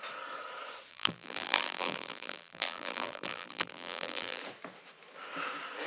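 Irregular knocks and clicks with rustling and scraping between them, as of hands working with tools and materials.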